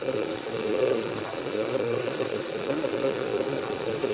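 Stepper motors of an F-bot 3D printer running as it prints, a steady mechanical whir whose tones shift as the axes change moves.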